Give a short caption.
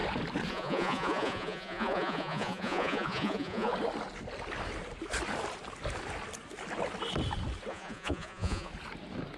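Kayak paddle strokes splashing and dipping in lake water, one after another at an uneven pace.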